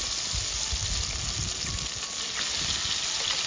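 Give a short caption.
Battered avocado and angelica-tree buds deep-frying in a pot of hot oil.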